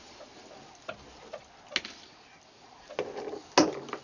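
Raccoons feeding on a wooden deck: scattered light clicks and taps, the loudest nearly four seconds in, with a quicker run of them near the end.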